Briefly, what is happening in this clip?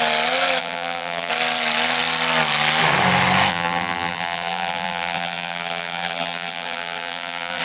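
Small 4x4 mud truck's engine revving hard as the truck churns through mud, its pitch climbing and falling again and again with the throttle.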